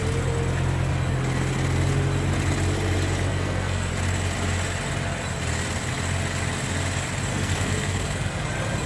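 Diesel engine of a Sherpa 100 mini skid steer running steadily as the loader drives and works.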